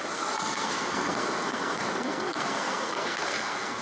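Ice hockey play on a rink: a steady hiss of skates on the ice with a few sharp clacks of sticks and puck.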